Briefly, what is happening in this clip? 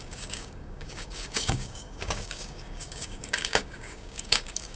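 Chunks of yellow-dyed gym chalk crushed and crumbled between bare hands: continuous crunching and crackling, with many sharp snaps as pieces break apart.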